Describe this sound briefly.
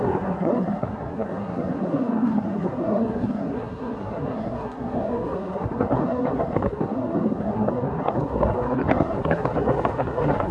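Jet engine noise from a formation of Saab JAS 39 Gripen fighters passing overhead.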